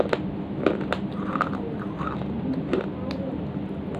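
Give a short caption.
Dry baked clay being bitten and chewed.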